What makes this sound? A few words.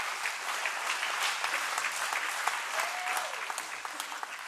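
applause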